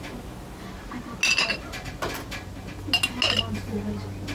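A metal spoon clinking against a glass jar of pizza sauce as sauce is scooped out and spread, a few short ringing clinks with the sharpest about one and a half seconds in and a quick cluster near the end.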